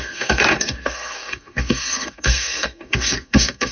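A few short scraping strokes of a plastic bone folder burnishing a fold in stiff cardstock, the loudest about half a second in, followed by hands pressing and smoothing the card on a plastic scoring board.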